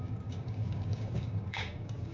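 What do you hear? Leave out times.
Light clicks, clinks and rustles of kitchen things being handled.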